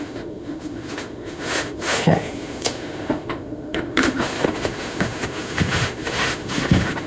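Paper towel rubbing and rustling against a small wooden cutout letter as wax is buffed off it. There is intermittent scraping, with a few light clicks as pieces are handled.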